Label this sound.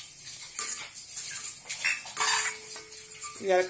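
ladle stirring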